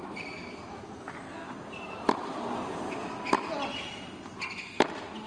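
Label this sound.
tennis ball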